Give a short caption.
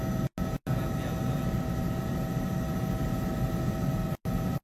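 Helicopter cabin noise in flight.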